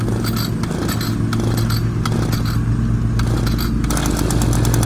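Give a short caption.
Cub Cadet riding mower engine running loudly at full throttle after a choked start, sounding like it is about to die.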